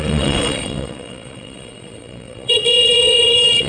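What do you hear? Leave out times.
Velomobiles, fully enclosed recumbent tricycles, rolling past fast one after another, each pass a deep rumble that swells and fades, about six passes in all.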